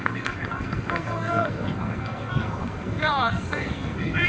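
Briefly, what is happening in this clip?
Rugby players shouting and calling to each other on the field.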